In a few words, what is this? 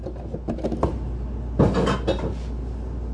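cake pan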